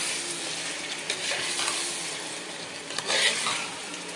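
Chicken pieces sautéing in hot oil in a metal pot, sizzling as they are stirred. The stirring scrapes against the pot, with louder scrapes near the start, about one and a half seconds in, and again just past three seconds.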